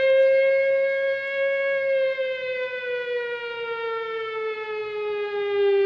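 Siren sound played by the PicoScope software's mask alarm: one long wail that rises slightly over the first two seconds, then slowly falls in pitch. It is the alert that the captured waveform has entered the mask, a failure event.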